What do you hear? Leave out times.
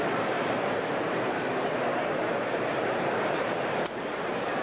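Ballpark crowd noise.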